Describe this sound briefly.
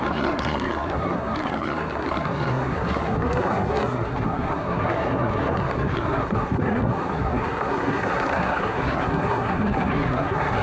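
Street traffic heard from a moving bicycle: a steady wash of car engines and tyre noise on the road.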